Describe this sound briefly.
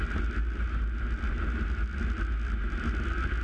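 Snowmobile engine running at speed, its pitch rising and falling as the throttle is worked, over a steady rush of noise.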